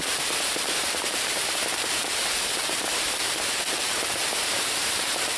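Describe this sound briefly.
Steady rain falling on the leaves of a woodland canopy, an even, unbroken hiss of dense patter.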